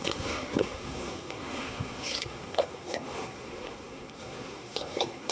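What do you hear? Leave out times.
Small gas lantern and gas canister being handled.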